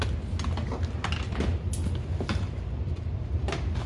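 Scattered light clicks and taps of small items being handled and rummaged through in a pile, over a steady low hum.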